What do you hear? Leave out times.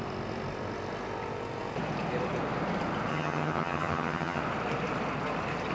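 Outdoor street ambience with steady road and traffic noise.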